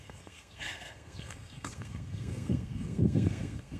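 Walking sounds picked up by a handheld tablet's microphone: footsteps with low, uneven rumble and handling noise, louder in the second half.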